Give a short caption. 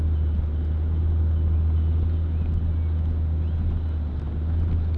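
Mercedes-Benz F200 concept's 6-litre V12 running at low speed, a heavy steady low rumble that dips briefly a few times.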